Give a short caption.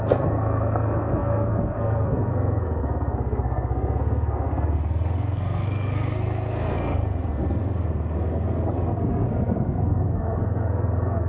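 Yamaha R15M's 155 cc single-cylinder engine running while the bike is ridden, its low note rising and falling with the throttle.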